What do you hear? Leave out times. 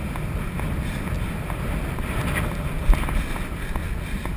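Wind rumbling on a bicycle-mounted GoPro's microphone, mixed with tyre and road noise from the moving bike.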